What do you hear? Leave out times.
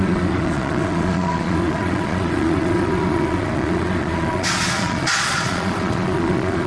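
Steady machine hum of a running plastic sheet extrusion line, its motors and pumps holding several fixed tones.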